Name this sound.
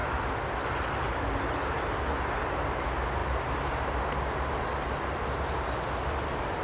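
bird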